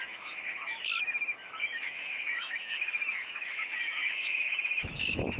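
Birds chirping steadily in a dense chorus, with a few sharp clicks. Low thumping rumbles come in during the last second and are louder than the birdsong.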